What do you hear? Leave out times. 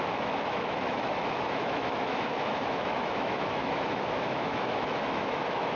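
Steady running noise inside an N700 series 8000 Shinkansen car, an even rush of air and rolling noise with no change in level.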